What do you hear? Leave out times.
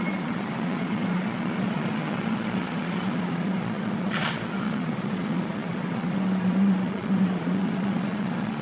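A steady, low mechanical drone from running machinery, like an idling engine, that wavers slightly over a haze of city background noise.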